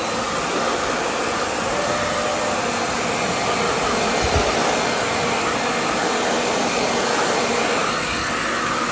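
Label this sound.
hair dryer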